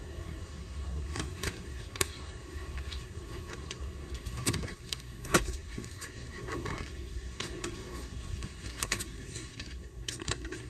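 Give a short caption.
Light, scattered clicks, taps and rattles of hands working on a door of lashed wooden sticks.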